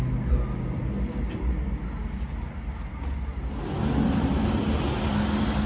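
A motor vehicle's engine running as a steady low hum, growing louder about four seconds in.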